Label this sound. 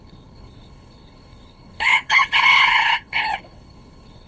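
rooster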